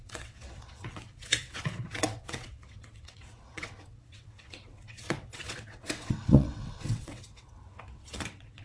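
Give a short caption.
A deck of tarot cards being shuffled by hand: a long run of quick, soft card clicks and riffling rustles, with a few heavier thumps from the deck being handled.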